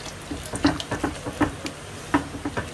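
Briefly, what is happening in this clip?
Spoon or spatula tapping and scraping in a kadhai as mashed boiled eggplant is stirred while it roasts over a high flame.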